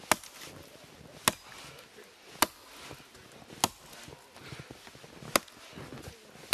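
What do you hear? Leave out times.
Axe chopping into a fallen tree trunk.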